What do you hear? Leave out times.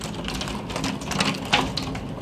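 Hailstones striking a window and sill in a rapid, irregular clatter over the hiss of heavy rain.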